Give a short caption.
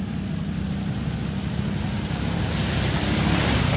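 ATV engines revving as the quads drive through deep muddy water.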